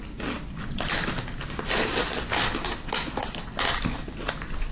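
Potato crisps being crunched and chewed, mixed with a foil crisp packet crinkling as it is handled: irregular sharp crackles.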